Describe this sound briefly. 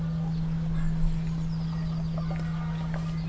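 Countryside ambience.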